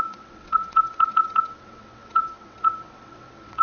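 LG T565 mobile phone's keypad beeping as a phone number is dialed: nine short beeps all at the same pitch, six in quick succession in the first second and a half, then three more spaced out.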